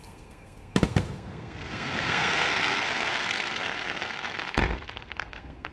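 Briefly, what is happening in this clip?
Aerial fireworks going off.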